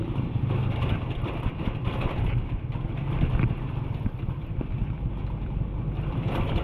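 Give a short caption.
A motor vehicle's engine running, a steady hum with no break.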